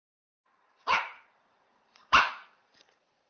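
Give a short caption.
Pinscher barking over and over, in single and clustered barks at uneven gaps, the first ones longer and rougher.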